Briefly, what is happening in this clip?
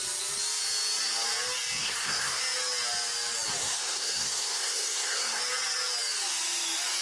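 Electric angle grinder spinning up and running free with a steady whine.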